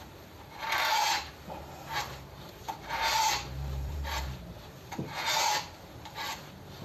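Hand-turned valve-seat cutter rasping in strokes as it cuts a valve seat pocket in a Ford flathead engine block, deepening it to match the others. Three loud rasping strokes come a little under two seconds apart, with fainter scrapes between them.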